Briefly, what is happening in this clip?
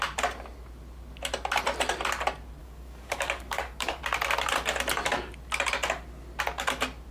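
Typing on a computer keyboard.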